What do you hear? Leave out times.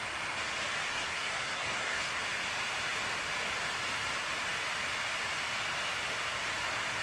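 Waterfall: a steady, unbroken rush of falling water.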